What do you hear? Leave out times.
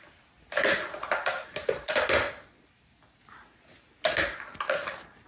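Plastic balls clattering and rolling around the tracks of a tiered cat tower toy as kittens bat at them, in irregular bursts of rattling with short pauses between.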